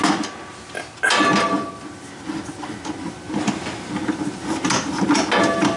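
Sharp clicks and knocks of a metal wood clamp being handled and set against the top edge of a mahogany tool box, then a rough scraping rattle as it is worked against the wood.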